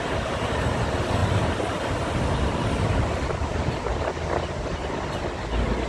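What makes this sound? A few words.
traffic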